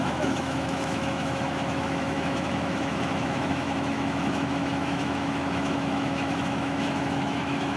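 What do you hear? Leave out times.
Tractor diesel engine running steadily while driving a PTO-powered mini round baler that picks up dry crop residue, with a steady machine hum over the engine noise.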